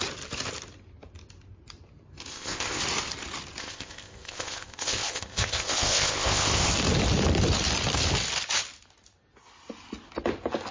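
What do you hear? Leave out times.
Thin plastic carrier bag rustling and crinkling as it is handled and food boxes are pulled out of it, in uneven bursts.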